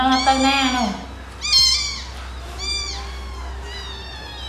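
Tiny kitten meowing over and over, high arching cries about once a second. The first cry overlaps a longer, lower call.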